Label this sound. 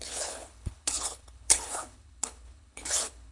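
spatula stirring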